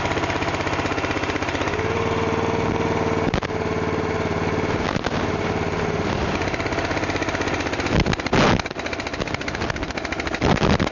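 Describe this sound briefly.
Small engine of a Burro walkie forklift running steadily, its speed dipping and picking up again several times.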